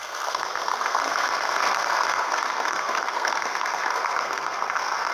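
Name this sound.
applause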